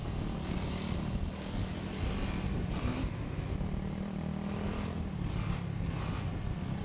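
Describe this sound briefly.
Yamaha YFZ450R sport ATV's single-cylinder four-stroke engine running loud and close, heard from on board the machine.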